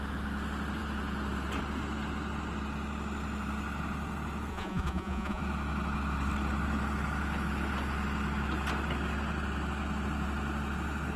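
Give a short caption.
Hyundai wheeled excavator's diesel engine running steadily under digging load.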